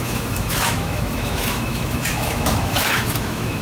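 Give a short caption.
Clear slime mixed with a little instant snow being stretched by hand, giving a handful of short, faint clicks and pops over a low steady hum.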